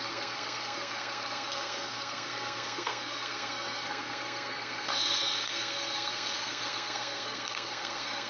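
TIG welder running while small pipe fittings are tack-welded with a fusion weld, no filler rod: a steady electrical hum and hiss, with a brighter, higher hiss coming in a little over halfway through as the arc burns, and a few faint ticks.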